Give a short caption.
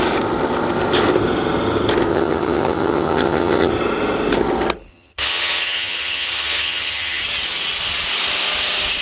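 Drill press running and drilling holes in a steel plate, in four stretches with short stops between them.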